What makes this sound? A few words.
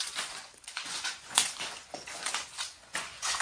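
footsteps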